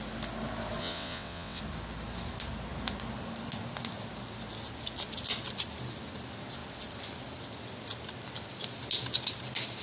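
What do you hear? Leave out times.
Steel parts of a pneumatic drill's spindle assembly handled and fitted together by hand.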